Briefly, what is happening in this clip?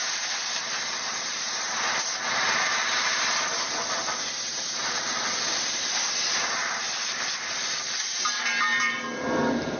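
Fiber laser tube cutter cutting a rectangular steel tube: a loud, steady hiss of assist gas from the cutting head.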